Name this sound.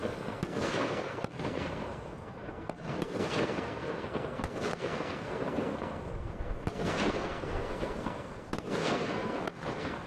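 firework cake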